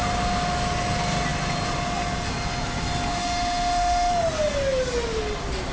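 Cotton candy vending machine's spinner head motor whining at a steady pitch, then winding down about two-thirds through with a falling whine as the spin slows, over a steady rush of background noise.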